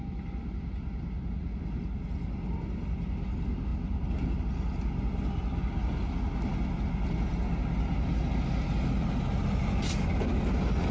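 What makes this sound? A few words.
diesel locomotive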